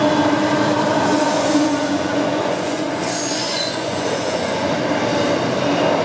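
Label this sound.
freight train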